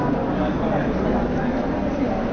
Benito Juárez, Centro, León, Gto., Mexico - Presidencia municipal. León, Guanajuato. México.
City Hall. Leon, Guanajuato. Mexico.
I made this recording on july 25th, 2022, at 1:56 p.m.
I used a Tascam DR-05X with its built-in microphones and a Tascam WS-11 windshield.
Original Recording:
Type: Stereo
Esta grabación la hice el 25 de julio 2022 a las 13:56 horas.